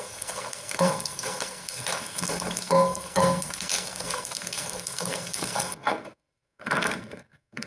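Edible gum (gond) puffing and sizzling as it fries in ghee in a metal pan. It is stirred with a steel spoon that scrapes and clicks against the pan. The frying cuts off abruptly about six seconds in, followed by a few faint knocks.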